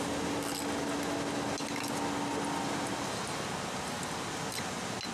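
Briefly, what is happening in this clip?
Socket ratchet working the brake drum bolts: scattered metallic clicks and clinks.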